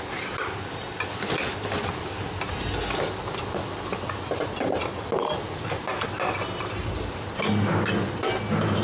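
Hard clinks and knocks of submersible pump parts being handled and fitted onto the pump shaft as the next impeller-and-bowl stage is stacked. The knocks come irregularly, with a busier stretch of handling near the end.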